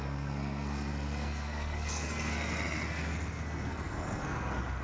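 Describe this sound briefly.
Diesel engines of heavy logging trucks hauling loaded log trailers past, pulling steadily with engine pitch stepping up and down as they work through the gears, over tyre and road noise.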